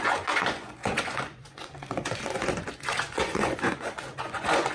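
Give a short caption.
Latex twisting balloon being twisted and handled, its rubber squeaking and rubbing in quick, irregular squeaks and crinkles.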